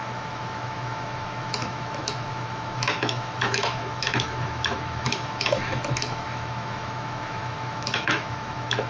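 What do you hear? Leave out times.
Computer mouse and keyboard clicking in irregular clusters.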